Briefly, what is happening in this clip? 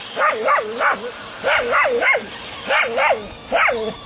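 A dachshund barking in quick, high yips, bunched two to four at a time with short pauses between, while it plays with a toy.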